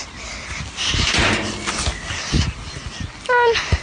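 A football kicked with a sharp thud about one and a half seconds in, followed a second later by a duller thump as the ball lands or hits something. A short voiced exclamation comes near the end.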